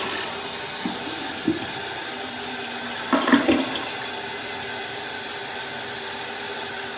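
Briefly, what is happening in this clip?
Toilet flushing.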